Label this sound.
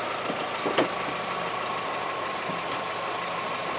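motor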